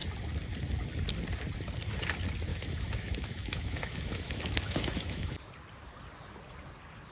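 Wood campfire crackling, with scattered sharp pops over a low rumble of burning wood. About five and a half seconds in it cuts to a much quieter outdoor hush.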